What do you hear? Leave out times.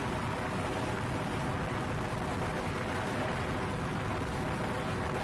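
Loud, steady rush of wind and wheel-on-rail noise at the open door of a moving passenger train as the Kanpur Central–Anand Vihar Terminal Express passes at speed on the adjacent track.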